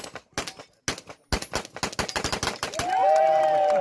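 Rapid pistol fire from two IPSC competitors shooting at once at steel targets, several shots a second. About three seconds in, the shooting stops and a loud, long, high-pitched shout from a spectator takes over.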